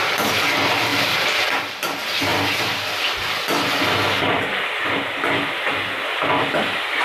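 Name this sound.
frying pan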